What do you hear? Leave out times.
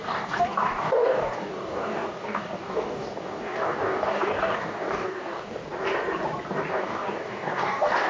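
Cenote water sloshing and splashing irregularly as someone moves in the cave pool, with small drips and gurgles.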